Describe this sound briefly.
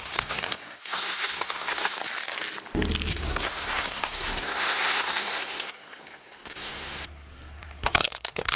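Car tyre slowly rolling onto small objects on concrete and crushing them: a run of sharp cracks, snaps and crackling.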